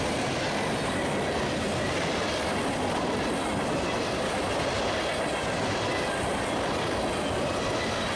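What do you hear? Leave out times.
Freight train cars, tank cars, boxcars and autoracks, rolling past: a steady rumble of steel wheels on rail with a repeating clickety-clack as the wheels pass over rail joints.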